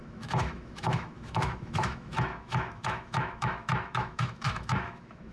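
Chef's knife chopping red bell pepper strips on a white plastic cutting board: about fifteen sharp knocks that quicken as they go, then stop about a second before the end.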